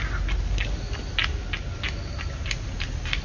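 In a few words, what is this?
footsteps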